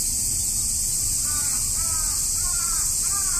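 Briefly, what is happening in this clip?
Steady high-pitched insect chorus.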